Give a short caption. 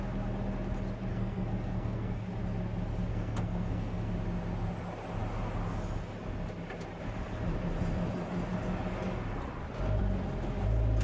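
A car running steadily while driving.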